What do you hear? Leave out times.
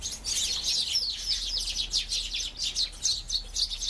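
A flock of Eurasian tree sparrows, many of them fledglings, chirping rapidly and almost without pause, with a few short lulls.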